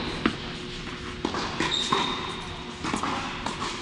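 Tennis balls bouncing on a court: a few scattered short knocks spread irregularly over a few seconds, with a couple of brief high squeaks.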